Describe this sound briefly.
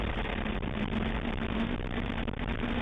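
Sportbike engine running at track speed under loud rushing wind noise.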